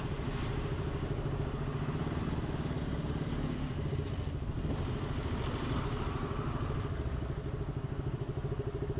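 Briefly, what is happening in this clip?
Motorcycle engine running steadily while riding, with road noise.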